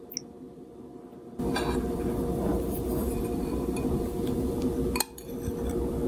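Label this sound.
spoon on glass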